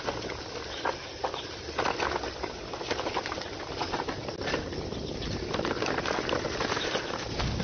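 Bicycle rolling over a rough dirt path littered with dry leaves. The wire front basket and frame make irregular rattling and clicking, and the tyres run over leaves and dirt.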